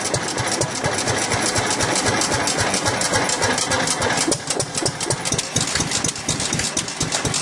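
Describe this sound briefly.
Antique water-cooled stationary gas engines with heavy flywheels running together, a rapid, even stream of exhaust pops and mechanical clatter.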